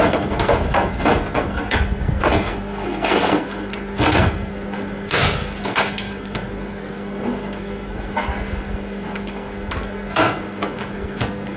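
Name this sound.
computer case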